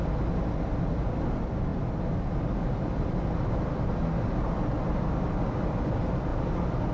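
Interior noise of a VW Golf R Mk8 still accelerating at around 260 km/h: a steady rush of wind and tyre noise with the engine's 2.0-litre turbocharged four-cylinder droning under load.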